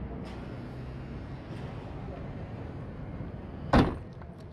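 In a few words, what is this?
car tailgate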